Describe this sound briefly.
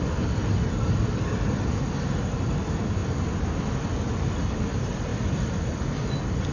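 Freight train's cars rolling across a long stone-arch railroad bridge: a steady, unchanging low rumble of wheels on rail.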